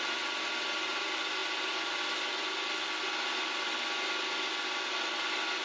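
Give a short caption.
Milling machine running steadily, its spindle drive giving a constant whine of several pitches, while the cutter mills a small part held in a chuck.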